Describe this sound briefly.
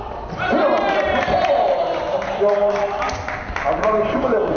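Basketball dribbled on a hardwood gym floor, its bounces ringing in the hall, with players' and onlookers' voices shouting throughout.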